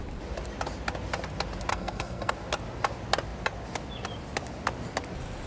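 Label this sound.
footsteps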